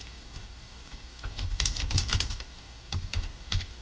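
Typing on a computer keyboard: a quick run of keystrokes about one and a half seconds in, then a few more keystrokes near the end.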